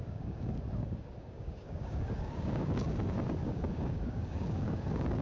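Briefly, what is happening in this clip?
Wind buffeting an outdoor camera microphone: a loud, low rumbling rush that rises and falls in gusts.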